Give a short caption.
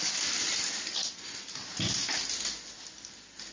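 Aluminium foil wrapped around a cat crinkling and rustling as the cat moves, in stretches with short pauses.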